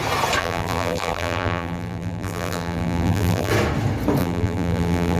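Heavy steel plate and a heavy-wall steel pipe being set down and shifted on a steel welding table: several short scraping clanks, over a steady low hum.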